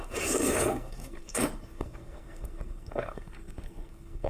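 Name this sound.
slurping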